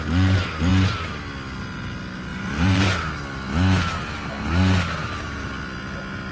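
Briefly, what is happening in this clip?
Small engine of a handheld brush cutter revved in about seven short bursts.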